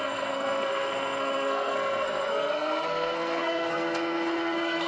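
Homemade ride-on miniature locomotive running on its track, its drive motor giving a steady whine made of several tones, which rises a little in pitch about two and a half seconds in.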